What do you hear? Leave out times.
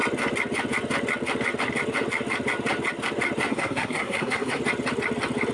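Small petrol engine running steadily, belt-driving a chaff cutter (toka) as green fodder is fed in and chopped, with a fast, even rhythm of pulses from the machine.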